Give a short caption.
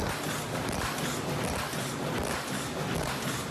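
8 oz paper cup forming machine running in production.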